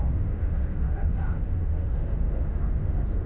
molo Audace, Trieste, Italy - bench
evening sea hearers / seerers, spoken words
5 September 2013